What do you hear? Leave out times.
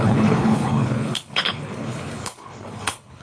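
Hand hammer striking a thin iron rod on a steel anvil, bending the rod's end over into a loop.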